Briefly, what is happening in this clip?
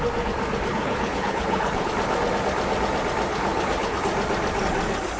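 Truck engine idling steadily with a rumbling low end.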